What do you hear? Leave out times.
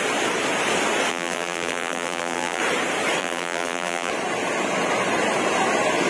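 Muddy flash-flood water rushing in a torrent down a village lane: a loud, steady rush of turbulent water.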